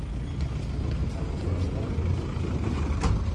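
Minibus engine running close by: a low, steady rumble, with a short sharp click about three seconds in.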